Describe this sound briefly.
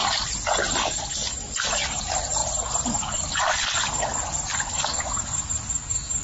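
Wading through shallow muddy water, with small irregular sloshes and splashes.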